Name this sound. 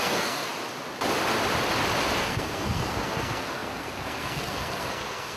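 ocean waves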